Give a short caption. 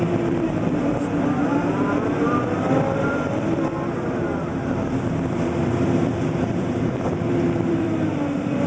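Komatsu PC300 excavator's diesel engine and hydraulics running, heard from inside the cab while digging and loading.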